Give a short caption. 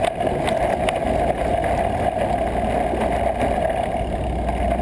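Steady wind and road noise picked up by a camera mounted on a bicycle riding through city traffic, with low rumbles swelling and fading a few times.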